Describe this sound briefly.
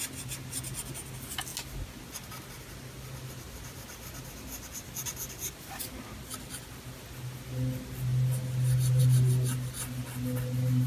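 Paper blending stump rubbed lightly over soft graphite pencil shading on paper, a faint, intermittent scratchy rubbing.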